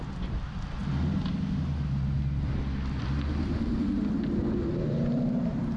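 2016 Ford Mustang GT's 5.0 V8 with a Roush cat-back exhaust pulling under acceleration, the revs climbing steadily for about four seconds, then dropping near the end.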